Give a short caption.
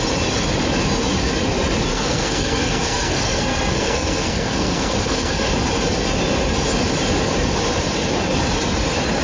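Refrigerated boxcars of a freight train rolling past at speed: a steady rumble of steel wheels on rail.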